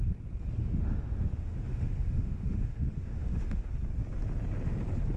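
Wind buffeting the microphone of a helmet-mounted camera on a mountain bike speeding down a dirt trail, with a steady low rumble of tyres and bike over the ground.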